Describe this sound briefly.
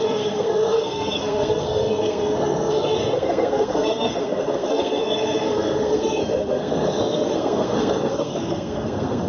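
An intermodal freight train's trailer and double-stack container cars rolling past close by: a steady, unbroken noise of steel wheels on rail with a steady hum and a faint repeating clatter.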